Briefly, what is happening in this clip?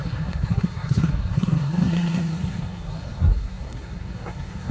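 Hyundai Creta diesel SUV driving slowly over a rough dirt track, heard from inside the cabin: a steady low engine and tyre rumble.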